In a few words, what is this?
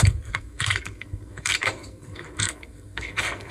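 cordless screwdriver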